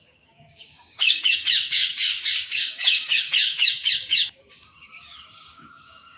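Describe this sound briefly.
Rose-ringed parakeet screeching.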